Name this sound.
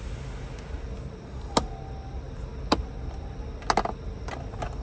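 clicks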